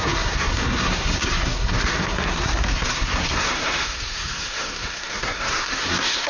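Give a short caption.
Mountain bike riding down a rough, leaf-covered dirt trail: a steady rush of air and tyre noise with frequent knocks and rattles as the bike goes over the ground. After about half the time it grows much quieter as the bike slows.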